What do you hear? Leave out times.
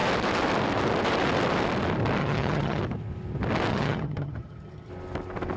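Rebuilt Mercury 135 hp V6 two-stroke outboard running under way during its break-in, a steady engine tone.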